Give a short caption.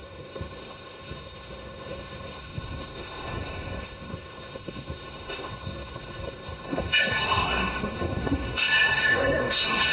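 A Mason Machine Works 0-6-4T Mason Bogie steam locomotive heard from inside its cab: steam hissing on and off.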